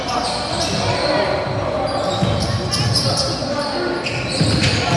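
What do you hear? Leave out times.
Basketball dribbling and bouncing on a hardwood gym floor during a game, with low thuds coming again and again, mixed with indistinct voices calling across the gymnasium.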